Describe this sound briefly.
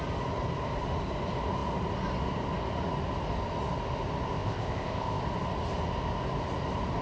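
Inside an SMRT C151 metro car running at steady speed between stations: a constant rumble of wheels on track with a steady high tone that neither rises nor falls.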